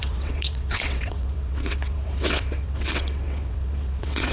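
Crisp cucumber being chewed close to the microphone: a few separate wet crunches, the sharpest about a second in.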